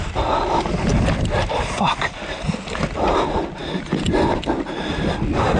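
Mountain bike descending a rooty dirt forest trail: tyres running over dirt and roots with frequent knocks and rattles from the bike, over a steady rumble of wind on the camera microphone. Bursts of the rider's hard breathing come every second or so.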